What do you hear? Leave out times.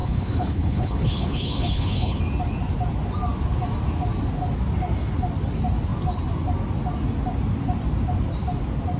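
Outdoor ambience: small birds chirping in short, scattered calls over a steady high insect trill and a constant low background hiss.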